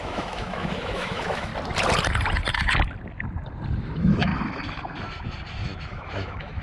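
Wind buffeting a handheld action camera's microphone over shallow seawater sloshing around wading legs. About two seconds in comes a loud rough burst of noise lasting about a second, after which the sound turns duller.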